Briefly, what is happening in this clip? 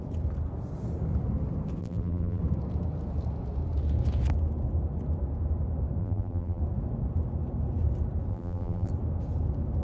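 Steady low road rumble inside a moving car's cabin, with a few faint light clicks.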